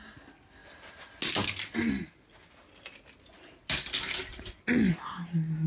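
Small die-cast toy cars clattering together in two loud bursts, about a second in and again about three and a half seconds in.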